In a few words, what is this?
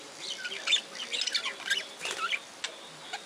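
budgerigar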